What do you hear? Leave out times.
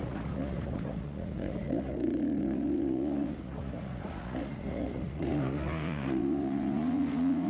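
Dirt bike engine revving hard and backing off again and again as the rider works the throttle and gears around a motocross track.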